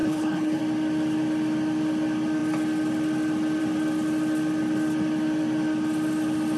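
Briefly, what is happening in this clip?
A steady machine hum: one strong low-pitched tone with several fainter higher tones over a noisy floor, unchanging in level.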